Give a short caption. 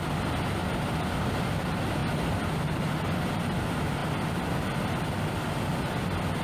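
Steady, deep brown noise of a beach recorded from indoors, a low rumble strongest in the bass with no distinct wave surges or other events.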